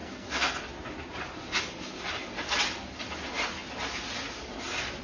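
Brown pattern paper rustling and crackling in short irregular rustles as a large sheet is lifted and folded by hand.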